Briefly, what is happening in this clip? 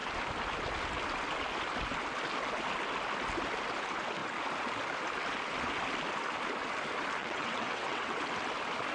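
Shallow stream pouring over a low rock ledge in a small cascade: a steady, unbroken rush of water.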